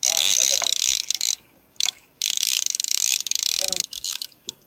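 Fishing reel clicking rapidly in two spells of about a second and a half each, both stopping abruptly.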